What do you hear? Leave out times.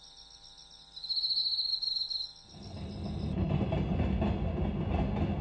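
Night ambience of crickets chirping in pulsed bouts, with a brief cluster of sharp clacks.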